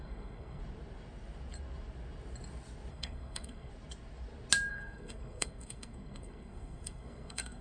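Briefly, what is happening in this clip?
Adhesive vinyl stencil being peeled off an etched glass champagne flute: scattered small clicks and crackles.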